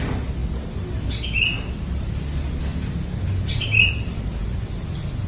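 A bird repeating the same short, high chirp about every two seconds, over a low background rumble.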